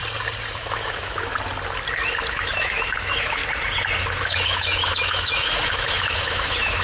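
Water trickling, with birds chirping and whistling in short calls over it.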